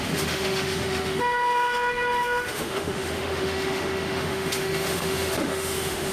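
Street background noise with a steady hum, and a vehicle horn sounding once for just over a second, about a second in.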